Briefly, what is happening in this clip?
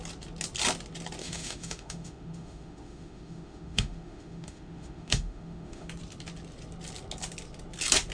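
Trading cards being handled by hand: scattered sharp taps and clicks as cards are flicked through and set down, with short stretches of rustling and crinkling.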